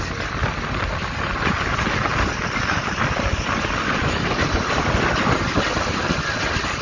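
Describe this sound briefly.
Steady, even rumble of a catamaran under way on open water, a mix of the boat's motion, water along the hulls and wind on the microphone.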